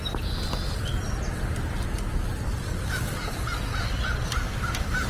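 Steady low rumble of a G scale model diesel locomotive running along outdoor track. About halfway through, a bird calls a quick run of about eight short notes.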